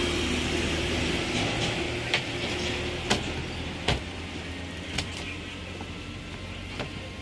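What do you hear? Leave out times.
Twin-tub washing machine's spin dryer switched off and coasting down: a steady motor hum that slowly fades.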